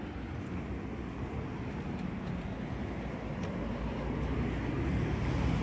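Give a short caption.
A motor vehicle driving past.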